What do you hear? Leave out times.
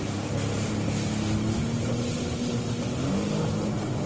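Sea-Doo Spark jet ski's three-cylinder engine revving up and down as it carves turns, its pitch rising and falling.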